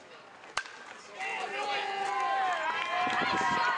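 A bat strikes a baseball with one sharp crack about a second in. Spectators then shout and cheer loudly.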